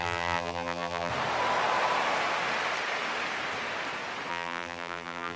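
Arena crowd applause, swelling about one and a half seconds in and then slowly dying away.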